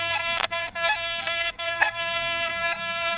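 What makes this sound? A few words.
metal detector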